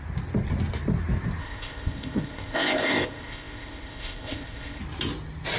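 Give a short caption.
A large kitchen knife cutting through baked pizza crust, its blade scraping and knocking on the black pan beneath: several short rasping strokes among sharp knocks.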